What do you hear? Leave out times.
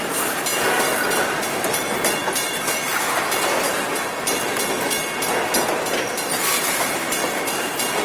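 Freight train of hopper cars rolling past: a steady rumble and clatter of steel wheels on the rails, with a few brief squeals now and then.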